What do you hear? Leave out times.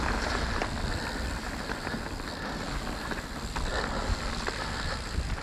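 Mountain bike descending a wet dirt trail at speed: wind rushing over the camera microphone with the rumble of tyres rolling over dirt, and scattered sharp clicks and knocks from the bike over bumps.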